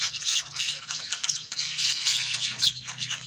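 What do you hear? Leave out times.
Dense chorus of many birds chirping and calling together, a continuous mass of overlapping high-pitched chirps.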